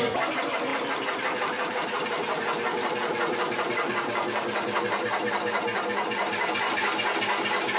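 1918 Jelbart tractor's single-cylinder two-stroke crude-oil engine running, a rapid, steady mechanical clatter of evenly spaced beats.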